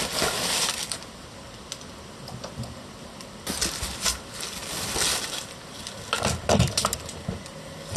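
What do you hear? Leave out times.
A cardboard shipping box being unpacked by hand: flaps and contents knocked and shifted, with plastic packaging crinkling.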